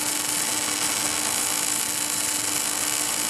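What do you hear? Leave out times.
Gas-shielded wire-feed welding arc from an automatic pipe welding tractor burning steadily as it runs along the pipe joint.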